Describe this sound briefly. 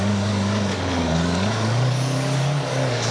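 Off-road truck engine running hard, revving up and down so that its pitch rises and falls several times.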